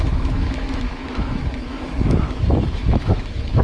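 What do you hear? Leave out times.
Mountain bike being ridden over rough trail, with frequent knocks and rattles from the bike over bumps and wind buffeting the microphone.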